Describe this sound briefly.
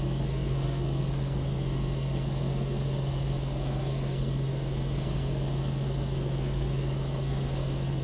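Robinson R44 Raven II helicopter, with its six-cylinder Lycoming IO-540 engine and rotors, making a loud, unchanging drone, with a thin steady high whine above it.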